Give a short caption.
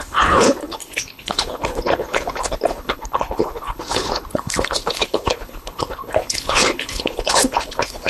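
Close-miked eating: slurping and chewing spicy instant noodles.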